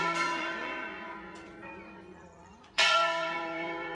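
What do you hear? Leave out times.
Ring of five bronze church bells in E, cast by De Poli in 1949, rung by hand in the Brescian concerto style.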